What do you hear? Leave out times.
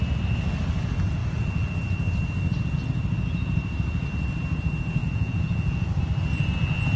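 Motorcycles, scooters and cars crossing a railway level crossing, their engines running at low speed, with the rumble swelling as groups pass.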